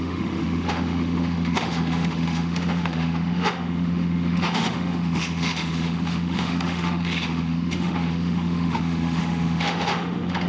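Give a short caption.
A Bobcat 331 mini excavator's diesel engine runs steadily while its bucket crushes an old camper trailer. Clusters of cracking and splintering wood and crumpling sheet metal sound over the engine hum as the trailer's frame and skin cave in.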